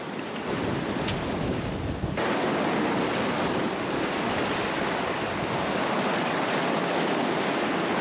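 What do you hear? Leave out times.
Sea surf washing and breaking over shoreline rocks, a steady rushing wash, with wind buffeting the microphone.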